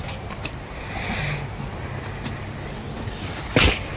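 A metal garden rake striking bare soil: one sharp knock near the end, then a lighter one. Faint high chirping repeats in the background.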